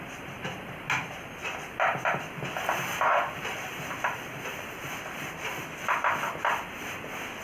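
Marker pen writing on a whiteboard: short, irregular strokes, a dozen or so, as letters are written.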